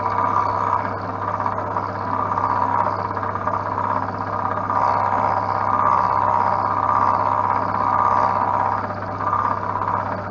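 Vertical milling machine running, its end mill cutting a nylon workpiece that is turned by hand on a spin indexer. A steady motor hum sits under a higher cutting sound that swells and eases as the work is fed round.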